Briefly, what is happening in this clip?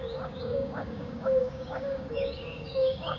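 Swamp soundscape: birds chirping with many short sharp calls over a steady, pulsing frog chorus.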